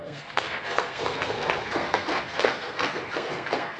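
Audience applauding: a dense, irregular patter of hand claps.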